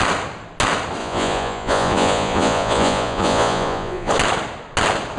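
Handgun shots fired in a run: two loud shots about half a second apart near the start, a stretch of fainter cracks, then five more loud shots roughly half a second apart toward the end, each with a short echo.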